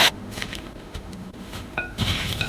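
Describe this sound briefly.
Kitchen food-preparation sounds in short cuts: water splashing and running.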